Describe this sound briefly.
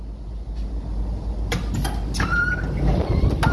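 A pneumatic door on an offshore rig.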